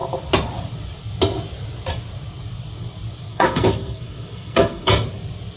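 Kitchen knife cutting konnyaku and knocking on a wooden cutting board: about seven short, sharp knocks at uneven intervals, the loudest coming in two quick pairs in the second half.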